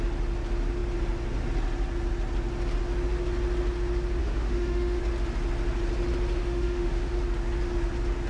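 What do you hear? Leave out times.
Erkunt tractor's diesel engine running steadily under load, heard from inside the cab, while it pulls a harrow across a field. A steady whine runs over the drone.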